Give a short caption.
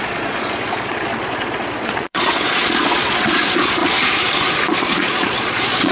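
Sliced squid, tomato and peppers sizzling in a hot pot of sauce and being stirred with a wooden spoon.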